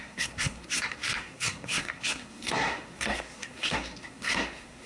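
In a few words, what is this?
knife chopping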